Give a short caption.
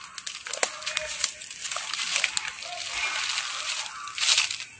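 Plastic rubbish bags and dry leaves crinkling and rustling with short sharp scrapes and knocks as a scrap motorcycle is dragged about in the heap.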